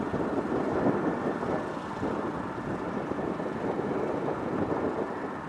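Distant, steady rumble of a Boeing 777-200ER's GE90 jet engines at taxi power.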